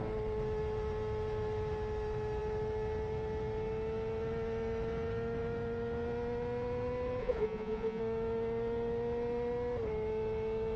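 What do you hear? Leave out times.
Yamaha R6's 600cc inline-four engine through a LeoVince full exhaust system, running at high revs under way. The note holds steady for long stretches, with a few brief drops in pitch at gear changes.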